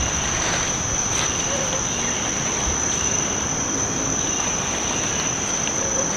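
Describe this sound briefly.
Steady, unbroken high-pitched drone of forest insects.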